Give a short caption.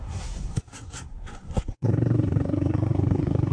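Wind rumbling on the microphone while walking over dry leaf litter, with faint scattered footstep crunches.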